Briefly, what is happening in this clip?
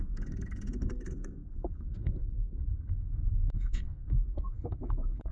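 Water heard through a submerged camera, muffled and rumbling low, with scattered knocks and clicks.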